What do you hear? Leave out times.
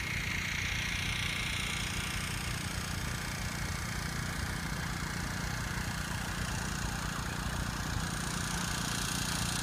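Wind buffeting the microphone outdoors: an uneven low rumble.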